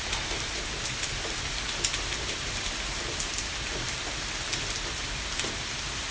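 Steady background hiss with a few faint scattered ticks.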